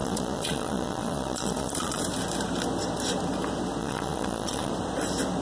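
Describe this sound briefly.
A person eating: chewing with scattered crunchy bites of breaded fried chicken and short sharp clicks.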